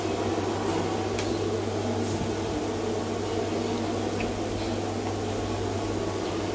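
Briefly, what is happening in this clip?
1991 KONE hydraulic elevator car travelling down between floors, a steady low hum under a rushing running noise.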